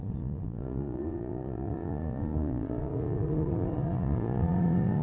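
Porsche Cayman GT4's naturally aspirated 4.0-litre flat-six accelerating hard: from about a second in its note climbs steadily and grows louder in one gear, over a low rumble.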